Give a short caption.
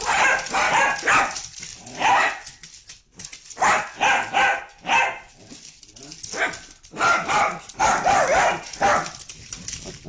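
Dachshunds barking excitedly in repeated bursts of several barks at a time, with short quieter gaps between, while they play-fight and chase.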